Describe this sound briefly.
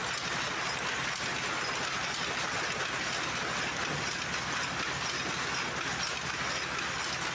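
Power looms weaving saree cloth, running continuously. They make a loud, steady mechanical clatter over a low motor hum.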